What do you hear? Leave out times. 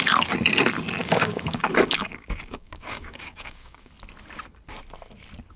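Close-miked biting and chewing of thick cheese-pizza crust and sausage, a dense run of sharp clicks and crunches.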